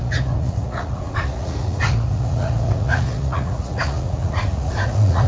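Dogs at play, giving about a dozen short, high yips at irregular intervals over a steady low hum.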